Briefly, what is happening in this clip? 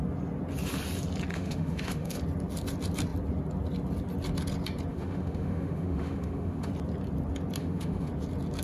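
Scraps of homemade bar soap being rubbed by hand across a flat metal hand grater, giving irregular light scratchy rasps and crumbly crackles over a steady low hum.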